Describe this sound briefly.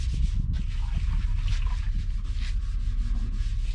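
Continuous rough rubbing and scraping, made of many quick strokes, over a steady low rumble.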